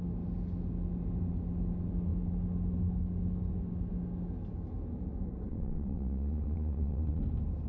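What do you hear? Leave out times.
Car engine running while driving, heard from inside the cabin, with a steady low hum whose pitch shifts a few times as the revs change, over continuous road rumble.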